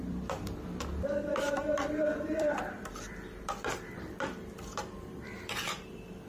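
Steel spoon stirring a thick batter in a stainless steel bowl: soft scraping with scattered light clinks of metal on metal.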